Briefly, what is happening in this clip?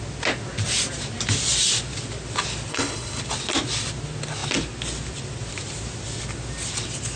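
Baseball trading cards being flipped through and set down by hand.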